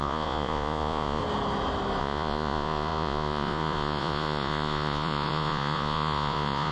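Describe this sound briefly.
Motorcycle engine heard onboard at track speed under heavy wind rush. The engine note sinks as the bike slows.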